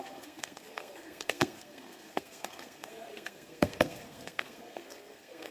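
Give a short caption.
Practice swords and axes clacking against each other and against shields in a close line fight: irregular sharp knocks, a few loud ones in quick pairs, with faint children's voices underneath.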